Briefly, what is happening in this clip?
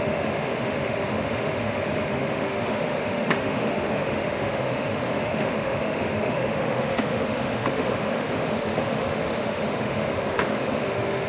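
Pork intestines frying in a stainless-steel pan against a steady machine hum. Now and then a wooden spatula gives a sharp tap against the pan as the pieces are stirred.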